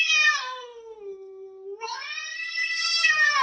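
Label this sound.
cat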